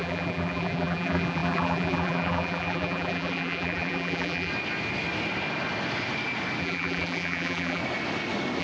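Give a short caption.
Boeing 747-400 LCF Dreamlifter's four turbofan engines at takeoff power during the takeoff roll. The roar grows steadily louder as the aircraft approaches. A high engine whine holds steady.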